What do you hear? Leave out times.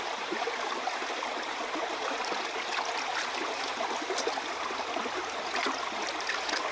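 Shallow stream running steadily, with a few brief splashes as hands wash octopus in the water.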